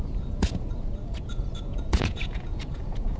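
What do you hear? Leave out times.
A hoe blade chopping into dry soil and grass clumps while weeding.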